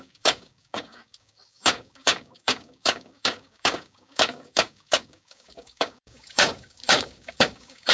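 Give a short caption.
Machete chopping notches into a green bamboo tube resting on a wooden block.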